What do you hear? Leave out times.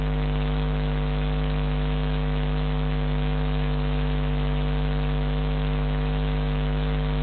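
Steady electrical mains hum with a hiss, a low unchanging buzz that does not rise or fall, typical of a camera's audio line picking up interference. The passing narrowboat is not heard.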